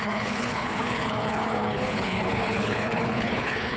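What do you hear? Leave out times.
A pack of racing touring cars running loud and continuous on a dirt circuit, their engine notes rising and falling as they accelerate and lift through the turns.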